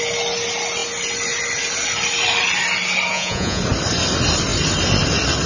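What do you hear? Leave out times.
Electric angle grinder with a sanding disc grinding down weld beads on a welded steel patch in a Vespa scooter's body, throwing sparks.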